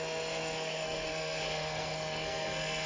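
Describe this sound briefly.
Two-stroke Stihl petrol cut-off saw running at full throttle, its blade cutting into asphalt to square out a pothole.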